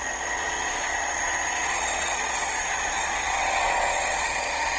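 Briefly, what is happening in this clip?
EzyLif VBS8 8-inch band saw running steadily, its blade cutting through wooden boards fed by hand.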